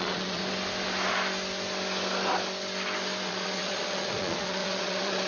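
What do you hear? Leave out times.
A cleaning machine's motor running steadily with a constant hum under a loud, even hiss.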